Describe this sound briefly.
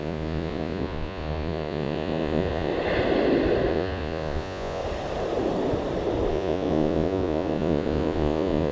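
Strong wind buffeting the microphone over surf breaking on a sandy shore, the gusts rising and falling throughout.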